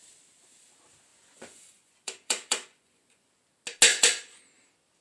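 Kitchen utensils clicking and knocking on kitchenware during bread making: three quick sharp clicks about two seconds in, then two louder knocks about four seconds in.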